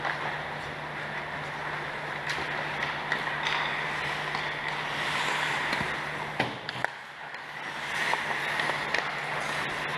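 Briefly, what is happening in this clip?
Ice hockey play in a rink: skates scraping the ice and scattered sharp clacks of sticks and puck, with indistinct voices over a steady low hum.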